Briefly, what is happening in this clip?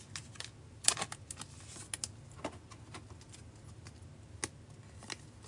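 Trading cards being handled: scattered short scrapes and light clicks as cards are flipped through and slid into a rigid plastic toploader.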